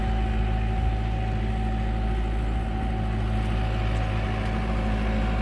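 Farm tractor engine running steadily as it pulls a trailer loaded with wrapped round silage bales.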